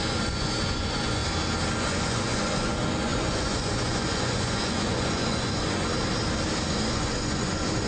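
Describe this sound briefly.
Airbus A330-223's Pratt & Whitney PW4000 turbofan engines running steadily at taxi power. A continuous jet rumble carries a whine of several steady tones.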